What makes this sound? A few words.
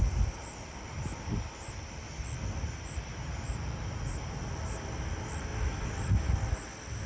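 insect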